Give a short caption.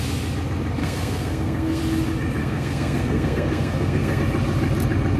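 Passenger train's diesel locomotive rumbling as it passes close by, growing steadily louder.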